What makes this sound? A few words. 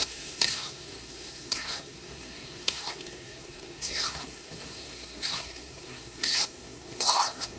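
stir-frying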